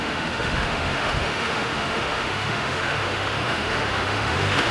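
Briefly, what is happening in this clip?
A 4x4's engine heard from inside the cab as it wades along a flooded track, a steady low drone.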